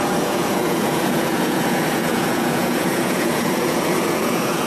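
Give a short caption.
Hand-held kitchen blowtorch burning with a loud, steady hiss as its flame browns melted cheese.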